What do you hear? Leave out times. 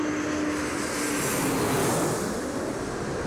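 Twin-engine jet airliner flying low overhead on final approach.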